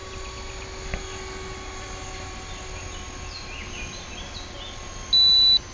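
Steady outdoor background hiss with a few faint, short high chirps in the middle and one brief high-pitched beep about five and a half seconds in.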